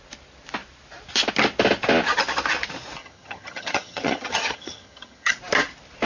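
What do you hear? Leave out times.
Trading cards and their plastic and foil packaging being handled: light scraping and rustling in short spells.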